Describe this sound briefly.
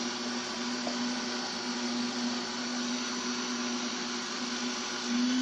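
Electric countertop blender running steadily, churning a liquid cake mixture of eggs and milk.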